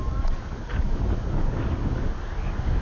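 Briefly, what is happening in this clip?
Wind buffeting the camera microphone in a continuous low rumble, with a few light clicks and faint distant voices.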